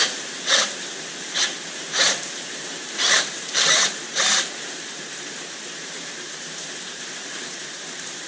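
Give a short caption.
Cordless drill run in short trigger bursts, about eleven in all.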